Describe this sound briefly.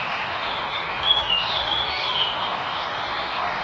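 Several songbirds singing at once in spring woodland, a steady chorus of short chirps, warbles and trills, over a constant hiss.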